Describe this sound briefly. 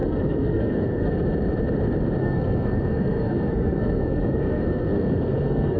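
Steady wind noise on the camera microphone over a Yamaha MT-10 motorcycle's inline-four engine running at road speed.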